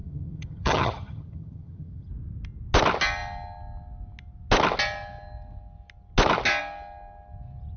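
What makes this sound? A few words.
pistol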